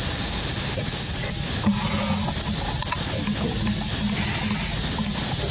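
Steady high-pitched drone of insects in forest ambience, with a few faint short clicks about two and three seconds in.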